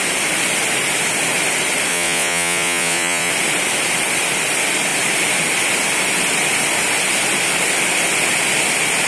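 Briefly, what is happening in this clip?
Heavy rain falling steadily on trees and garden, an unbroken rushing hiss.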